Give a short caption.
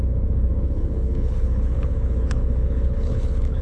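Fishing boat's engine running with a steady low drone and a constant hum, with a few faint clicks and knocks of rod and reel handling over it.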